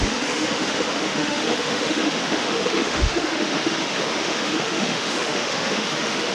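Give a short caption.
Rain-swollen creek running fast over rocks.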